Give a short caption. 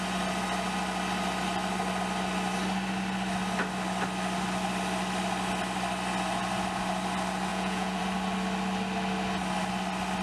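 John Deere 120 excavator's four-cylinder turbo diesel engine running at a steady speed.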